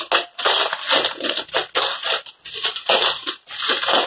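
Plastic courier mailer bag being slit with a utility knife and pulled open: irregular crinkling and tearing of the plastic in quick strokes.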